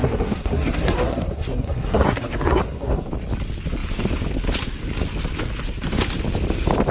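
Wind buffeting the microphone over the rumble of mountain bike tyres on a fast dirt and rock descent, with frequent short clatters and knocks from the bike over rough ground.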